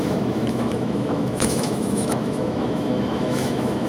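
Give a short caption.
Handling noise from a hand-held phone being moved.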